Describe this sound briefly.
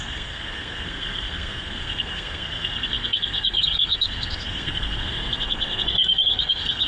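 Greater horseshoe bats' echolocation calls made audible by a bat detector.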